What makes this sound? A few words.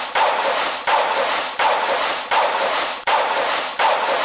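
impacts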